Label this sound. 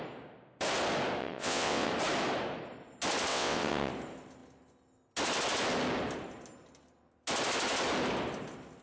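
machine gun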